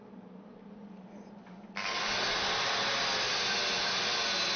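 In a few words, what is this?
power tool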